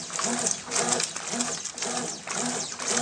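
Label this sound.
washing machine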